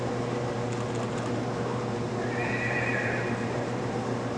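A horse whinnies once, a quavering call about a second long, midway through. A steady low hum runs underneath.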